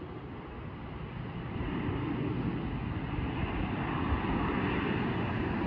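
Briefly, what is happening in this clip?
Lockheed C-130 Hercules four-engine turboprop flying low on its way in to land, the engine and propeller noise growing louder.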